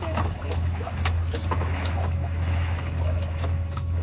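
Steady low rumble aboard a small fishing boat at sea, with scattered light knocks and clicks.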